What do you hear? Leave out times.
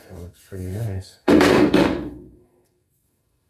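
A man's voice in short wordless mutters and grunts.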